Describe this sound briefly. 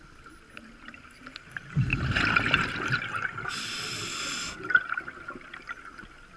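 A scuba diver breathing underwater through a regulator: a short hissing inhale.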